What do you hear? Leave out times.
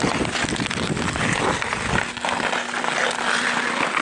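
Ice hockey skates scraping and carving on rink ice, with many sharp clacks of hockey sticks hitting the ice and the puck.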